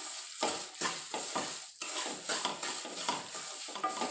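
Wooden spatula scraping and stirring semolina around a stainless steel kadhai in repeated strokes, with the ghee sizzling under it. The ghee is starting to separate and the semolina is turning light brown, the sign that it is nearly roasted.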